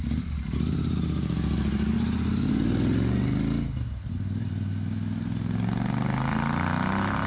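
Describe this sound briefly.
Royal Enfield Super Meteor 650 parallel-twin engine through a Rhino Racing aftermarket exhaust, revving up several times as the motorcycle accelerates away.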